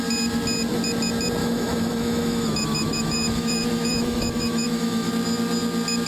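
Multicopter's electric motors and propellers whining in flight, heard from the GoPro on the craft: a steady hum of several held tones that shift slightly in pitch about two seconds in. Groups of rapid high-pitched pulses come and go over the hum.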